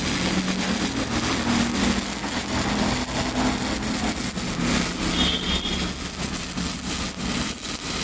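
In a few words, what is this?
welding arc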